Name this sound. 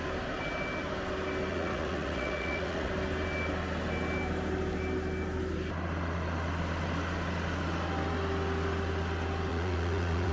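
travel lift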